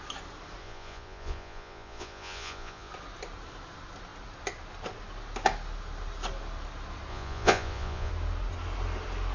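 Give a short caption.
Sharp plastic clicks and knocks from the printer's housing as its side cover is pried off its clips: a handful of separate snaps.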